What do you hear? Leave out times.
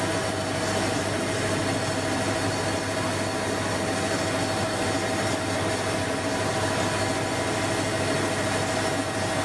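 Helicopter engine and rotor noise: a loud, steady drone with a strong low hum and several steady whining tones that do not change.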